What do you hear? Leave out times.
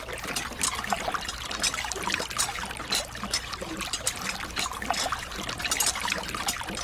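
A thin stream of water pouring from a miniature hand pump's spout, splashing and trickling steadily into a shallow puddle on sand.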